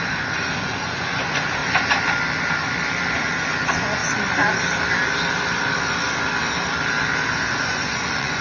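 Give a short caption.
Electric dog-grooming clippers running steadily as they shave a small dog's leg, a constant motor hum.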